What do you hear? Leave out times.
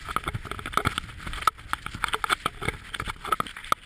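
Mountain bike running fast down a rough, stony dirt trail: a continuous irregular clatter and rattle of the bike jolting over rocks and bumps, with the hiss of tyres on gravel.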